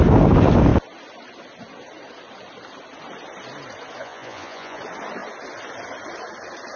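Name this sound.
wind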